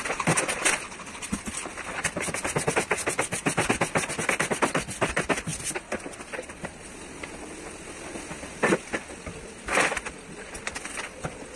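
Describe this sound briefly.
Squeegee scraping and rubbing over carbon-fibre vinyl wrap film as it is pressed onto a car roof, with the film rustling and irregular sharp clicks and taps throughout.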